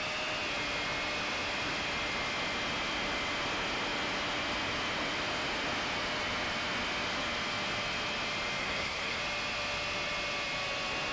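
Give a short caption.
Electric motors and propellers of a small FPV drone whining steadily, heard through its onboard camera.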